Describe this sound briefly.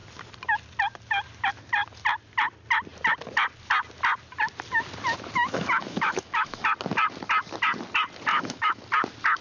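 Wild turkey call.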